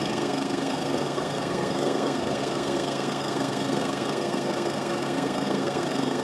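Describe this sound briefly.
Small petrol engine of a mowing machine running steadily under load as it cuts tall meadow grass.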